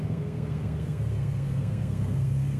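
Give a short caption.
Gillig low-floor city bus engine and drivetrain under way, heard from inside the cabin.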